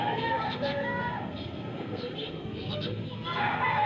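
Chickens clucking and calling, loudest near the end.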